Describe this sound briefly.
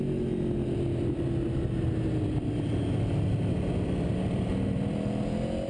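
Aprilia Tuono V4R's V4 engine running under way, heard onboard. Its pitch falls and rises several times as the bike slows for bends and pulls out again.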